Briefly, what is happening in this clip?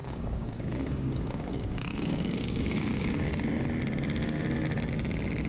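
Yamaha RX-King 135 cc two-stroke single-cylinder motorcycle engine on the move. Its pitch rises and falls again and again as it revs and changes gear. Other motorcycles are riding close by.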